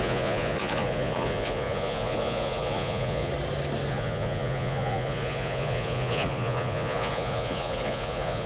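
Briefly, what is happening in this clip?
Stainless steel tongs and spatula swished and knocked about in a bucket of soapy water.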